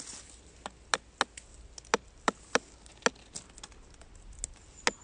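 A hammer tapping the handle of a chisel, driving its blade into the wood of a stump. It makes a series of sharp knocks, about three a second, starting about half a second in.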